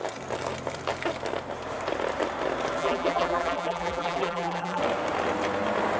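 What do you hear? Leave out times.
Hand-cranked sausage stuffer being turned, its mechanism clicking and rattling irregularly as coarse pork mince is pushed through the filling tube into the casing.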